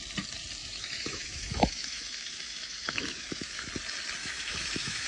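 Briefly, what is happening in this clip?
Bacon sizzling steadily in a skillet on a camp stove, with scattered pops and clicks.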